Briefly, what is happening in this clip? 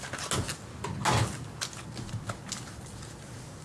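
Mostly near silence, with faint rustles and soft taps of a trading-card hobby box being opened and its wrapped packs handled and stacked on a mat.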